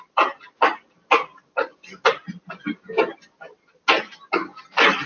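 Trainers tapping and scuffing on a gym floor as feet shuffle quickly forward and back close to the ground, about two steps a second. The steps pause briefly a little past halfway, then start again.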